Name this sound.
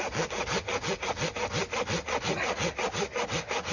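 hand saw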